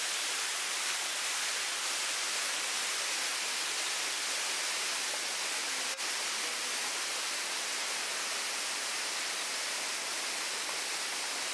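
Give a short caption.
Steady, even rush of water from a stream tumbling over rocks below a small waterfall, a continuous hiss without break.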